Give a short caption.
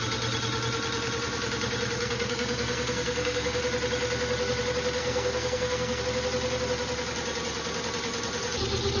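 Electric jigsaw motor running steadily, its reciprocating drive shaking a mesh sieve back and forth on drawer slides. A steady whine slowly creeps up in pitch.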